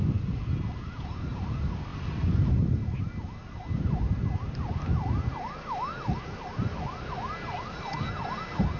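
Emergency vehicle siren in yelp mode: a quick rising-and-falling wail about three times a second, coming in about a second in. Wind rumbles on the microphone underneath, easing about halfway through.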